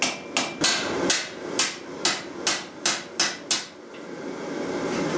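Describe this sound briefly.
Hand hammer striking the red-hot iron tang of a cleaver on an anvil as it is reforged.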